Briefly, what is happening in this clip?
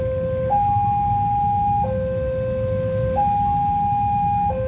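Railway level-crossing warning alarm from a pole-mounted loudspeaker.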